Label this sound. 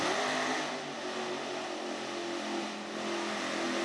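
truck engine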